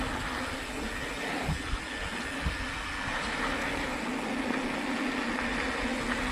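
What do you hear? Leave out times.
Riding noise from a Specialized Turbo Levo electric mountain bike on a dirt singletrack: a steady hum from the drivetrain, with tyre rumble over the dirt and scattered rattles and clicks from the bike as it rolls over bumps.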